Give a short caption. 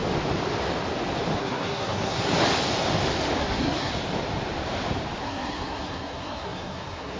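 Wind buffeting the microphone and rough sea rushing and breaking along a sailing yacht's hull as she drives through heavy swell.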